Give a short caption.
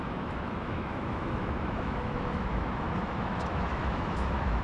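Downtown street traffic: a steady wash of car engines and tyre noise.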